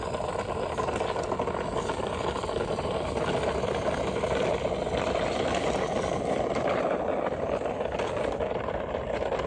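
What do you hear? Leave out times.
Battery-powered RC rock crawler's motor and gears whirring as it tows a plastic toy dump truck, with the plastic wheels rattling and scraping over rough concrete in a steady, noisy clatter.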